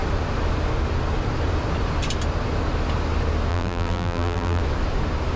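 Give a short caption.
Steady cockpit noise of a Boeing 737-800 with its engines running: a constant deep rumble under an even rush of air.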